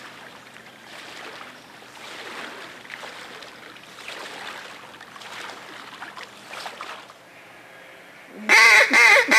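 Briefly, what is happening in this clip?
Mallard duck call blown by a hunter.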